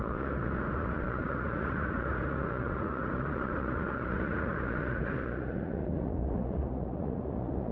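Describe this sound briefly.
Whitewater of a steep creek rushing and splashing right around a kayak, loud and continuous.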